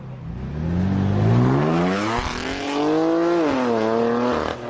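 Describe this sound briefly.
Tuned BMW M cars with aftermarket exhausts accelerating hard one after another. In four separate bursts each engine revs up through the gears, the pitch climbing and dropping back at every shift, with a few sharp cracks from the exhaust in between.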